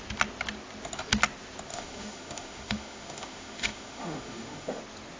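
Sparse, irregular clicks of a computer keyboard and mouse being used, about a dozen separate clicks.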